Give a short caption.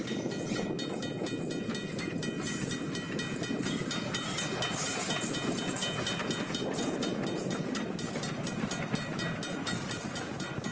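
1887 D-class steam tank locomotive D140 running past with a carriage in tow.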